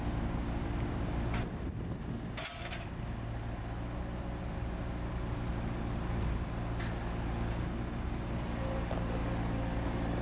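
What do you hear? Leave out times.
Bobcat 753 skid-steer loader's diesel engine running steadily. Its sound dips briefly.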